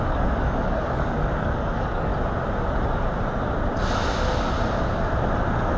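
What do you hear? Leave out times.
City street traffic at an intersection.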